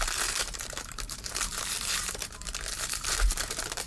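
Foil trading-card pack being torn open and crinkled by hand: a dense, continuous crackle of the wrapper, with a louder crunch about three seconds in.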